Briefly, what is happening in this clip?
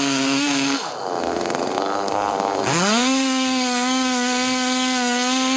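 Chainsaw on a rail-guided chainsaw mill ripping a slab along an oak log, its two-stroke engine running at full throttle under load.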